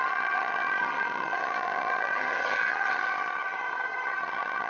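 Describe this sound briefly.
Dutch police car sirens over road traffic.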